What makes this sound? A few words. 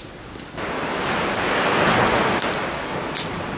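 campfire and waves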